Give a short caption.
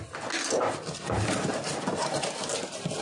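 Cardboard shipping carton being torn open and handled: rustling and tearing of cardboard and packing tape.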